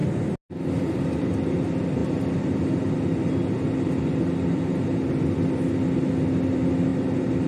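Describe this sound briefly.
Steady in-flight cabin noise inside an Airbus A320 airliner: engines and rushing air heard from a window seat.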